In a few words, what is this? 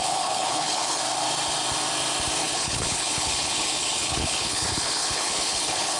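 belt sander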